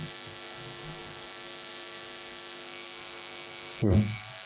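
Steady electrical mains hum, a stack of even tones, under a quiet room, with a brief vocal sound a little over three and a half seconds in.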